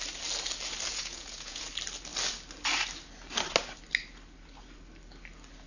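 Close-miked crunchy chewing of fried chicken fingers, with some crinkling of food packaging. A few sharp clicks come about three and a half seconds in, and then it quietens.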